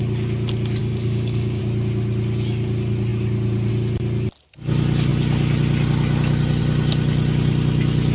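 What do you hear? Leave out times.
Steady truck engine drone.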